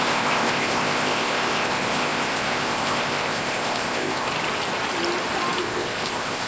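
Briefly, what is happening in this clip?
Heavy rain falling steadily on dense leafy vegetation.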